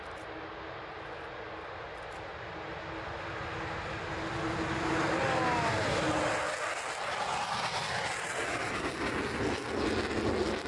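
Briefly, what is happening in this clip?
Avro Vulcan XH558's four Rolls-Royce Olympus turbojets at take-off power, a loud jet roar with its distinctive moan.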